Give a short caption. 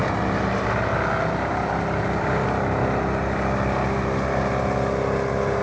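Bandit Model 1890 woodchipper, an engine of about 200 hp, running steadily under throttle.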